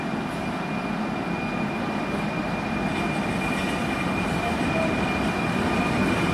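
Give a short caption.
Fertagus double-deck electric multiple unit pulling out and passing close by.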